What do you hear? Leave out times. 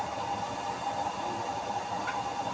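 Used-oil burner stove with a blower fan running steadily: a constant rushing noise with a steady whine.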